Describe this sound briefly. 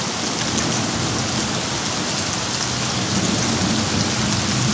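Steady rain with many separate drops, under rolling thunder.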